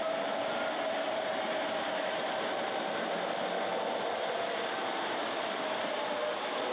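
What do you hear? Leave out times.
O gauge electric model train running on a three-rail layout: a steady whirring, rushing noise of the locomotive's motor and wheels on the track, with a faint wavering hum.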